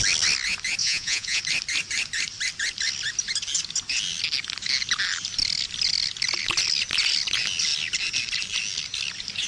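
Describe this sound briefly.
Swiftlet lure call: a dense, unbroken chorus of high, rapid swiftlet chirps and twitters. This is the 'outside' call played at swiftlet nest houses to draw birds in.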